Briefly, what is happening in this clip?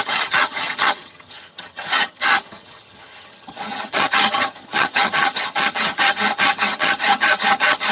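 Hand saw cutting across a thick green bamboo pole.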